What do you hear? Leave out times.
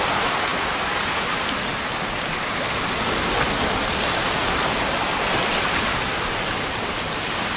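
Small ocean waves breaking and washing up a sandy beach.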